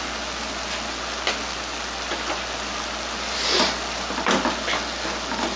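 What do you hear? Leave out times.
Ground beef sizzling steadily as it fries in an aluminium pot.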